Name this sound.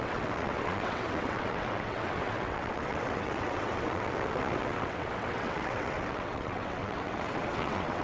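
sea waves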